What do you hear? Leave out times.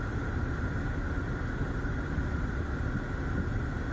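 Steady low rumble of a car heard from inside the cabin, engine and road noise with no breaks.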